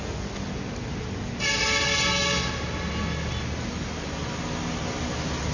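A horn sounds once, for about a second, a little under two seconds in, over steady wind rumble on the microphone and distant city traffic.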